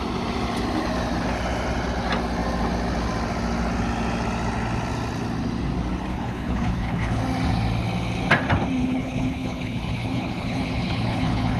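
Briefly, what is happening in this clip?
Caterpillar 312 hydraulic excavator's diesel engine running steadily as it digs and loads earth.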